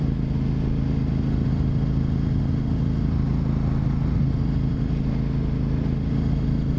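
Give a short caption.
Honda RC51 SP2's 1000cc V-twin engine running at a steady cruise, its note holding one pitch throughout, over a constant rush of wind and road noise.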